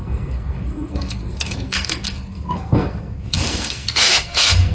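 Small metal hardware and a cordless driver being handled on a workbench: light clicks and a knock, then two short, loud bursts of handling noise about half a second apart near the end.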